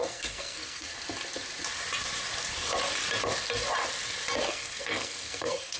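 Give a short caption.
Diced potatoes, carrots and onion frying and sizzling in a pot, stirred and scraped with a wooden spatula: a steady sizzle with many short scrapes and knocks against the pan.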